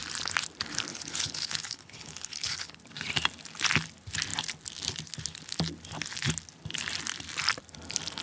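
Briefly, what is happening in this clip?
Wooden spoon stirring and mashing cooked rice with seasoned cockle sauce in a ceramic bowl, close to the microphone.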